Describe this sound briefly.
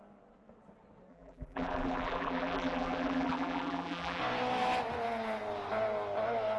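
Racing Renault Clio's engine at full throttle on a hillclimb run, pulling hard, with the pitch climbing and dropping back at each gear change.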